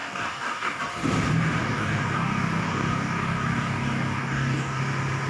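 A machine engine comes in suddenly about half a second in and then runs steadily at an even, low pitch, over a constant hiss.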